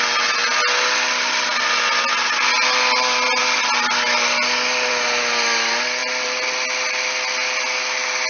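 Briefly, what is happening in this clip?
A swing-blade portable sawmill's engine running steadily while its circular blade saws along a log. The sawing gets louder for several long stretches, and the engine note dips slightly a few times as the blade takes the load.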